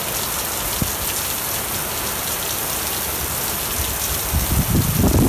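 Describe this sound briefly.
Heavy rain pouring down, a dense steady hiss with scattered sharp drop ticks.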